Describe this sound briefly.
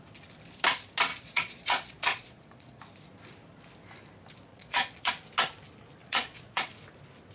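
A string of sharp, irregularly spaced clicks.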